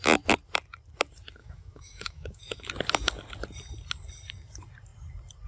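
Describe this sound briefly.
A macaque chewing and biting soft jackfruit bulbs close up: irregular wet clicks and crunches.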